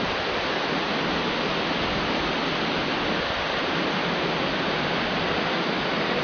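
Steady rushing of water from a row of waterfalls pouring into a wide glacial river.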